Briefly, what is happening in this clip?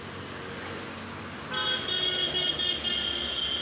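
Street traffic noise.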